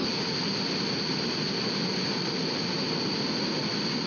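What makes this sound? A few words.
gas stove burner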